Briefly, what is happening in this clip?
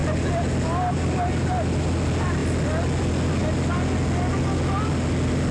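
Steady, loud drone of a small high-wing propeller plane's engine and propeller, heard from inside the cabin during the climb. Voices call out and laugh now and then over the engine noise.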